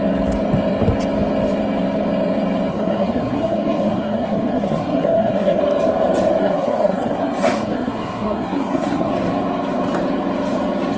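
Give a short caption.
Simulated engine sound from a 1/16 Tongde M60A3 RC tank's sound unit: a steady idle with a few light knocks as the tank is handled.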